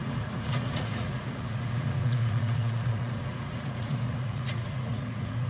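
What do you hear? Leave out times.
Kubota L2501 compact tractor's three-cylinder diesel running steadily under load at working speed, driving a rear finishing mower off the PTO, with its fuel and injection timing turned up.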